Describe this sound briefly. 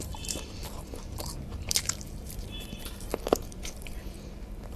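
Close-miked eating sounds: biting and chewing a spicy fried chicken lollipop and spicy Korean noodles, with many wet mouth clicks and crackles.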